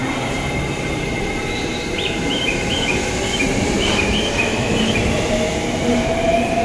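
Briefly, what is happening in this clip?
E491 electric test train pulling out and rolling past at close range.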